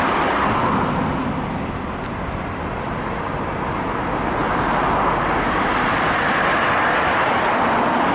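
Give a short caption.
Road traffic: cars and a bus driving past close by, a dense steady noise that swells as each vehicle goes by.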